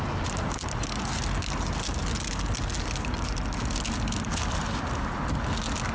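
Close handling noise: jacket fabric rustling and scattered short clicks as a baseball bat is handled, over a steady low outdoor rumble.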